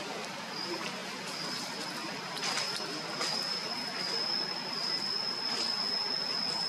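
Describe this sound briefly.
Outdoor forest ambience.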